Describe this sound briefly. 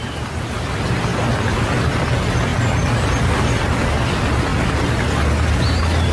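Steady rain with birds singing and calling over it.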